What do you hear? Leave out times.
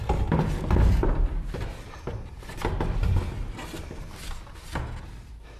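Irregular wooden knocks, bumps and rubbing as a long pine board is handled and pushed up against the ceiling from a stepladder.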